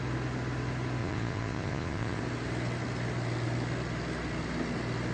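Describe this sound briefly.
Farm tractor diesel engine running at low speed.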